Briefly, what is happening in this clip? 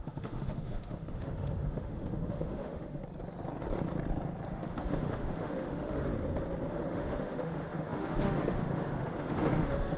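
Longboard wheels rolling over paved paths.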